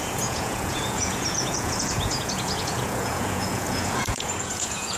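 Small birds chirping over a steady low outdoor background hum, with two sharp clicks about four seconds in.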